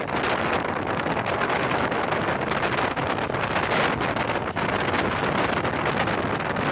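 Loud, steady rush of wind buffeting the microphone, over the running noise of a moving vehicle.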